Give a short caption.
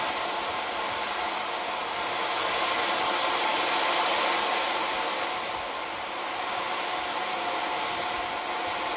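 Hide frame drum with its skin rubbed by hand instead of struck: a continuous droning hum with a faint ringing tone.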